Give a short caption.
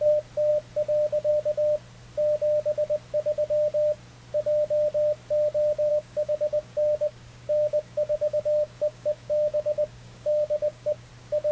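Morse code (CW) at about 20 words per minute from an Icom IC-7300: a single mid-pitched tone keyed on and off in dots and dashes, sending a keyboard-typed sign-off message, with a faint low hum underneath.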